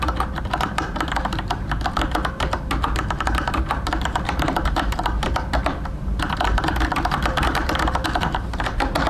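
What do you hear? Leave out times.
Typing on a Penna retro mechanical keyboard with brown (tactile, non-clicky) switches and round chrome keycaps: a fast, continuous run of keystrokes with a few short pauses. The switches sound softer than clicky blue switches.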